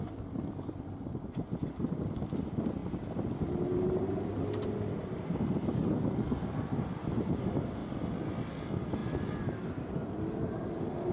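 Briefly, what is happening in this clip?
Jet airliner passing low overhead.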